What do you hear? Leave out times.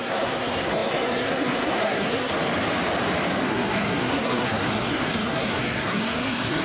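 Freight train of lorry trailers on rail wagons passing close by.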